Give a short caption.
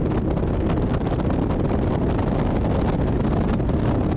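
Porsche 718 Boxster GTS driven at track speed, heard as a loud, steady rush of wind on the microphone with the engine note underneath.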